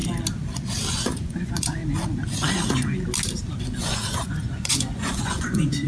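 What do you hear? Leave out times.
Utility knife blade scoring binder's board along a metal triangle, a scratchy cut drawn in short passes, with scattered clicks and knocks of the blade and metal triangle on the cutting mat.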